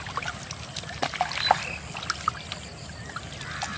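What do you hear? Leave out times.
Pond water splashing and dripping as waders work a fishing net by hand, in scattered small splashes and drips.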